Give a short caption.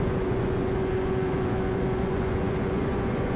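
BMW S1000RR's inline-four engine running at steady revs while cruising, its note holding a near-constant pitch under loud wind rush.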